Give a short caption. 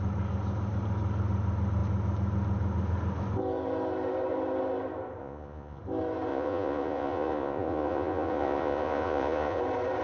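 Freight train's diesel locomotive horn sounding a series of blasts.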